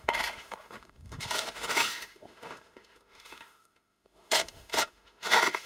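Steel shovel scraping into gravel and dirt and dumping shovelfuls onto a burning cordless drill, in several short scrapes and clatters, the sharpest ones near the end.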